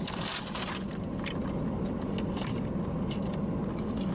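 Paper takeout bag crinkling in short bursts as it is handled, over the steady hum of a car's running air conditioning inside the cabin.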